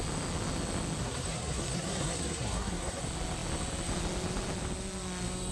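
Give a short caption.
DJI Phantom quadcopter's motors and propellers buzzing close to the GoPro mounted on it, with a steady high whine above.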